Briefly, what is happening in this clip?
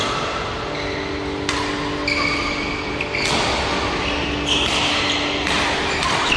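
Badminton rally.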